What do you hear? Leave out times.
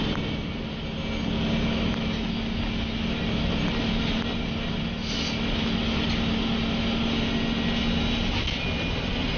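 A Wright StreetLite DF bus's diesel engine, heard from inside the saloon, running steadily under load, with a high whine that rises and falls as the bus pulls and eases off.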